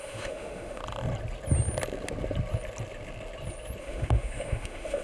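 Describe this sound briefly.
Spinner dolphins whistling underwater: many short, high whistles that sweep up and down one after another.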